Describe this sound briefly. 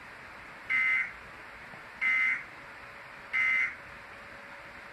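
Emergency Alert System SAME data bursts played through a TV speaker during a cable Required Weekly Test.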